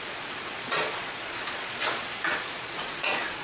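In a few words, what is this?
stir-frying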